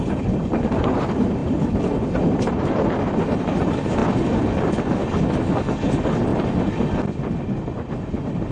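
Rail noise at an open coach door: steady rumble of wheels on rail with faint scattered clicks as a passenger train passes close on the adjacent track, with wind buffeting the microphone.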